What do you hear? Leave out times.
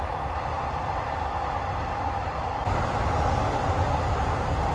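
Passenger train running at speed.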